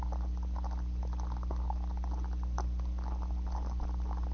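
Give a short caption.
Foil booster-pack wrapper crinkling and being torn open by hand.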